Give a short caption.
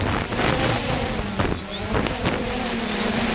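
3DR Solo quadcopter's motors and propellers whirring steadily, picked up by the camera on the drone itself and mixed with heavy wind noise on the microphone.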